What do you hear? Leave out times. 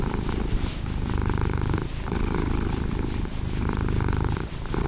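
Domestic cat purring as its chin is scratched: a continuous low rumble that rises and falls with its breathing.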